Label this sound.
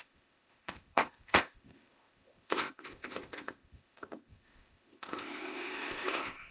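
clicking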